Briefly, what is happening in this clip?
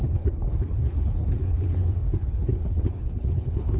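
Steady low rumble of wind buffeting the action camera's microphone together with road-bike tyres running on asphalt at about 31–35 km/h, with a few faint scattered clicks.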